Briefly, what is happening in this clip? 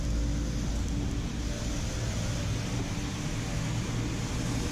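Bench grinder motor running with a steady hum.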